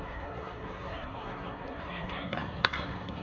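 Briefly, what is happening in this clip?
Softball field sounds: players' voices and shouts carrying across the field, over a steady noise bed, with a dozen or so sharp knocks and claps scattered through it, such as a bat striking the ball or a ball landing in a glove.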